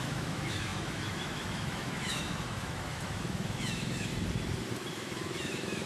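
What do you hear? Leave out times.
Outdoor ambience.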